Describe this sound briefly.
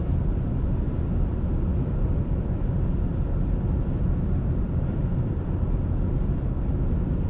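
Steady road and engine noise inside a car's cabin at highway speed, mostly a low rumble.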